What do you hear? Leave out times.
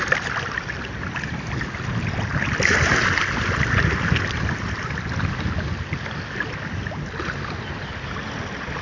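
Legs wading through knee-deep water, sloshing and splashing with each stride, with wind buffeting the microphone.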